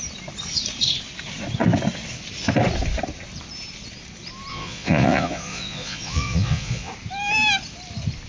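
Macaques giving a few short, high, rising-and-falling coo calls, the clearest near the end, among several sharp knocks, the loudest about 2.5 and 4.5 seconds in.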